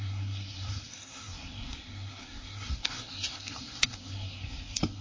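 Baitcasting reel being cranked on a lure retrieve, with a few sharp clicks about three to five seconds in, over a low steady hum.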